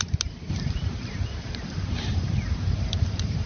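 A sharpened wooden stick pressed into a raw egg's shell, giving a few faint clicks as it works at the shell, over a quiet outdoor background with faint chirps.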